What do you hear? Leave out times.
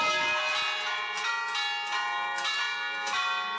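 Several church bells ringing close up in their belfry, struck in a fast, continuous run of overlapping strokes at different pitches.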